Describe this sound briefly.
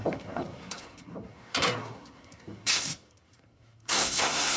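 Compressed air hissing from an air-hose blow gun, blowing dirt off around the spark plugs on top of a Willys FC-170's engine.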